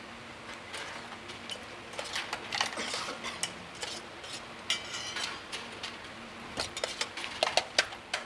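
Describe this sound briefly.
Long steel spoon stirring and scraping peanut chaat in a stainless steel pot.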